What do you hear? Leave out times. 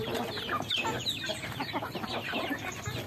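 A flock of chickens clucking as they feed, a busy stream of short, irregular calls.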